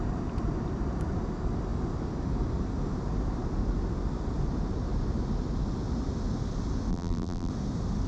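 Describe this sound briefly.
Steady distant city traffic rumble from the roads and bridges across the river.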